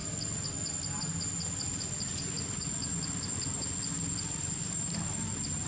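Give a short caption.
Insects chirping in the forest.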